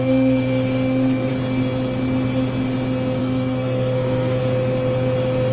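A woman's voice holding one long, steady sung note, a healing tone, unchanging in pitch throughout. A low electrical hum runs beneath it.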